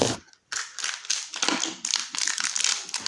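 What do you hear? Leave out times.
Plastic packaging crinkling and crackling as it is handled, with small irregular clicks and taps.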